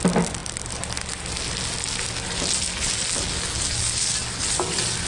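Oil sizzling on the hot steel plate of a wood-fired fire-ring grill. It starts as scattered crackles and builds into a steady frying sizzle from about one and a half seconds in, as a risotto-stuffed squid is laid in the oil.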